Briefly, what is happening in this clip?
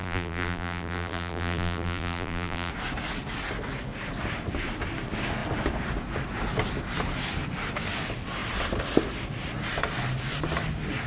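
Felt whiteboard eraser rubbing across a whiteboard in repeated back-and-forth wiping strokes.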